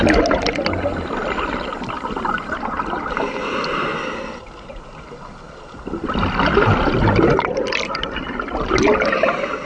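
Scuba regulator exhaust bubbles gurgling past the microphone as the diver breathes out through an Aqualung Titan regulator. There are two long exhalations, one at the start and one from about six seconds in, with a softer hiss and then a lull between them.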